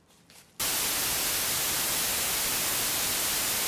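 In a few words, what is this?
static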